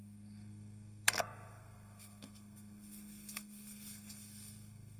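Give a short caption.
Scattered sharp clicks and taps from small objects being handled at a table.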